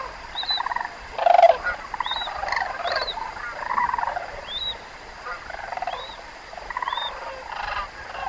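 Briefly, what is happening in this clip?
A large flock of sandhill cranes calling together.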